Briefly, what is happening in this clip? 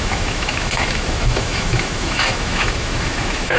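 Sparse, irregular small crackles and ticks of a paper gift box and cellophane bag being pressed and tucked by hand.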